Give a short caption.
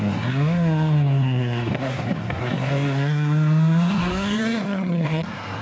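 Rally car engines revving hard, pitch climbing and dropping again and again through gear changes and lifts, with tyres squealing through the corners.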